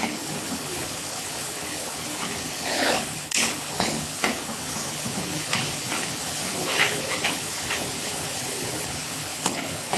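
Chopped garlic sizzling in hot desi ghee in a kadhai, a steady frying hiss, with a few short clicks and scrapes of a spoon against the pan as it is stirred. The garlic is being fried to light brown for the tadka.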